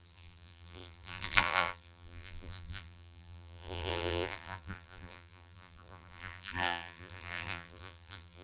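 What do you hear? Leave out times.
Instant bowl noodles being slurped and chewed.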